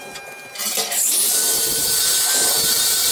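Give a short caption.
Angle grinder grinding a 12 mm steel bar: a steady high whine over harsh grinding noise.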